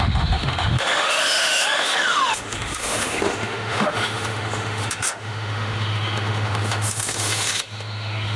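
Rattling and clicking of a steel tape measure being pulled along and let back onto a plank of rough-sawn lumber, with a falling whirr early on. Under it, a steady low hum sets in about two and a half seconds in.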